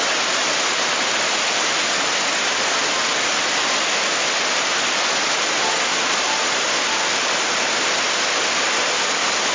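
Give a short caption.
Mountain waterfall and white-water rapids pouring over rocks in a gorge: a loud, steady rush of water.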